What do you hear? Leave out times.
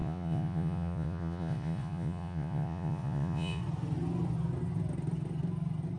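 Street traffic in a busy market lane.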